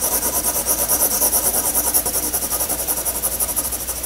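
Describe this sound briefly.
4B graphite pencil shading on 50 lb drawing paper.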